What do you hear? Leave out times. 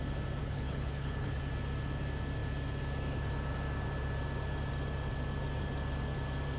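Helicopter in flight: a loud, unchanging drone of rotor and engine, with steady high whining tones over it.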